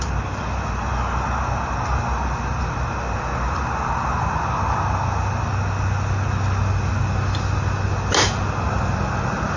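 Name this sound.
crankshaft parts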